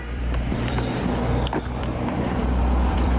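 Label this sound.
vehicle engine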